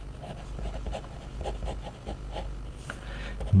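Fine-tip pen writing on paper: faint, quick scratching strokes as words are written out. A man's voice starts just before the end.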